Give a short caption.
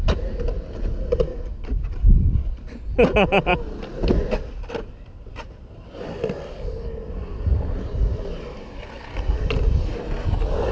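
Skateboard riding through a concrete bowl: a low rumble of the wheels rolling on concrete, broken by sharp clacks and knocks of the board.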